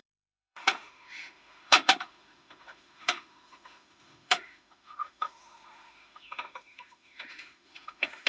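Metal kebab skewers clinking and scraping against the grill's metal frame as the chicken tikka skewers are lifted and turned over the charcoal: a handful of sharp clinks spread through, the loudest a pair about one and a half seconds in and another pair near the end.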